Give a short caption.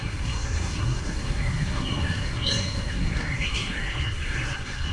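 Birds chirping and calling in short, repeated notes over a steady low rumble.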